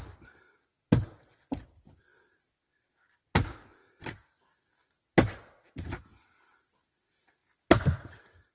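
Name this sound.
splitting axe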